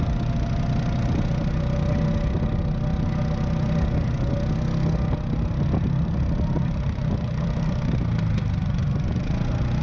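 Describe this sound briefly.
Off-road vehicle engine running steadily at low trail speed: a continuous low drone whose pitch rises and falls slightly.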